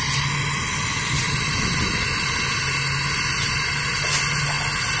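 Gas brazing torch flame hissing steadily as it heats a copper refrigerator filter drier joint for brazing.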